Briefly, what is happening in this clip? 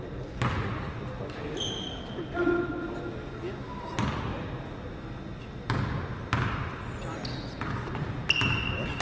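A basketball bouncing on a hardwood gym floor a handful of times, each bounce a sharp knock that rings in the hall, over a background of voices.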